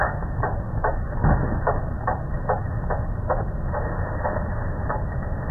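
Clock ticking, a steady even tick about two and a half times a second, with one louder low thump about a second in.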